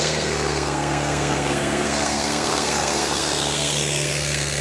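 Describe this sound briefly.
Farmtrac 6055 tractor's diesel engine running hard under heavy load, dragging two disc harrows as its rear wheels dig into loose soil and the front lifts. The engine note holds steady.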